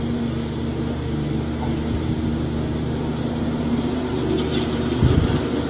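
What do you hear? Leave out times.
Caterpillar 336 excavator's diesel engine running steadily while it digs and loads dirt into a dump truck, with a few scattered clanks and knocks from the bucket and dumped material.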